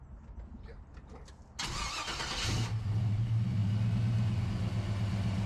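Car engine cranked by the starter for about a second, catching and settling into a loud, steady idle. The starter voltage holds up well during the crank.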